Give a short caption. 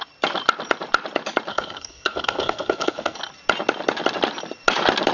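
Heavy cleaver chopping chillies, garlic and shallots on a thick wooden block.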